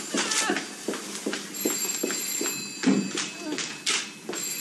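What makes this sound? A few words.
telephone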